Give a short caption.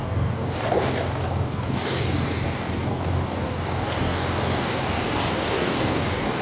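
Steady wind noise on the microphone at the water's edge, with a constant low hum beneath it.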